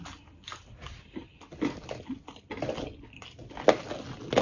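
A person chewing crunchy deep-fried food, the crisp batter crackling in irregular crunches, with louder crunches about four seconds in and just before the end.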